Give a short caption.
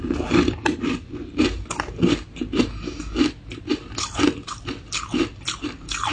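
Biting and chewing of ice chunks coated in matcha and milk powder.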